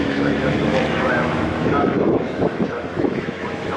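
Yamaha FZ750 race bike's inline-four engine running at low speed as the bike rides away, its note growing fainter after about two and a half seconds.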